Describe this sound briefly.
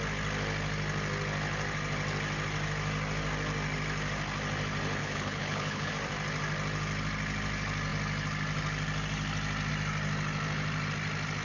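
Light biplane's piston engine running steadily at idle with its propeller turning; the pitch holds even throughout.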